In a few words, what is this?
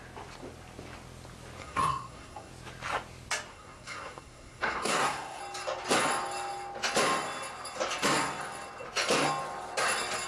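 treadle hammer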